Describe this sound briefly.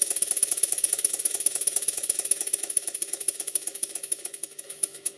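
Stuart Twin Victoria twin-cylinder model mill engine running on compressed air, with a fast, even beat of exhaust puffs.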